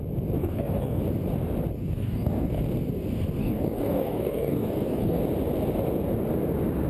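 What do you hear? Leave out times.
Airflow buffeting a skydiver's camera microphone under an open parachute canopy: steady, loud, low wind noise with no let-up.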